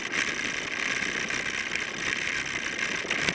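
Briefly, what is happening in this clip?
Steady hiss of bicycle tyres rolling fast over a gravel trail, with a light mechanical rattling and clicking from the bike.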